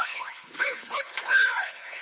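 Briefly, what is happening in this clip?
High voices shouting and calling out across a soccer pitch during play, each call a short rising-and-falling cry.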